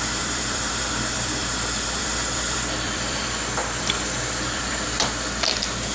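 Steady faint hiss, with a handful of sharp clicks and knocks in the second half, the loudest about five and five and a half seconds in.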